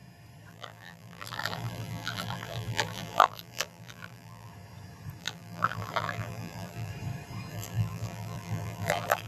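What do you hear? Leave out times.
Sharp metal knocks of a bar striking an upside-down steel muffin tin to knock cast aluminium ingots out onto concrete.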